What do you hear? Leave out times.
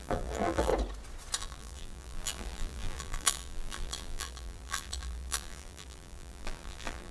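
Light scattered clicks and taps of small metal parts, nuts, bolts and the steel bracket, being handled and fitted by gloved hands as a clutch band brake is assembled on a workbench.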